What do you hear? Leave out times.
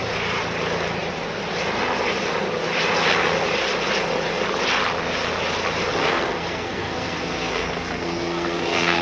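Turbine helicopter hovering and flying low with a long line slung beneath it.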